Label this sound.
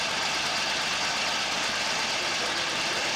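tractor engine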